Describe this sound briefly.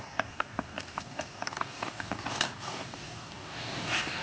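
Dry leaves crackling.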